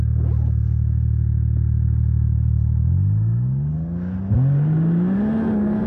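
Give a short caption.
Yamaha 998 turbo three-cylinder snowmobile engine idling.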